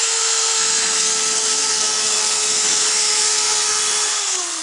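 Cordless drill with a diamond-coated tube (core) bit running at a steady speed against tape-covered glass, a held motor whine with a grinding hiss. About four seconds in the trigger is released and the motor winds down, its pitch falling.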